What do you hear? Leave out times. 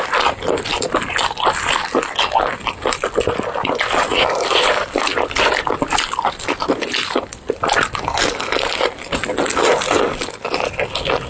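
Close-miked biting, crunching and chewing of crispy sauce-coated fried chicken: a dense, irregular run of crackling crunches that keeps going without pause.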